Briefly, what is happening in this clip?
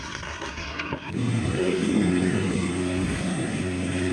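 Diesel tour bus engine running with a steady low drone.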